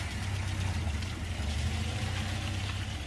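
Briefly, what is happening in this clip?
An engine running steadily.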